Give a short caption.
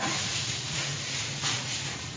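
Short hand-held grass broom (jharu) sweeping a stone floor: a run of brushing swishes at an uneven pace.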